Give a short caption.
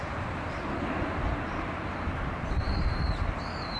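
A bird calling with short, high, arched chirps in clusters of two or three, over a steady hiss and a gusty low rumble of outdoor background noise.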